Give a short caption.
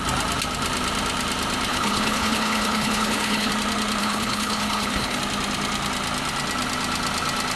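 Maruti Suzuki 800's three-cylinder petrol engine idling while its distributor is turned to set the ignition timing; the idle tone shifts a couple of times as the timing moves, settling to a smooth idle.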